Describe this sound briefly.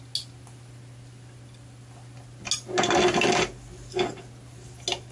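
Steel tweezers clicking and tapping against a circuit board and its housing while a component lead is positioned: a handful of separate small ticks.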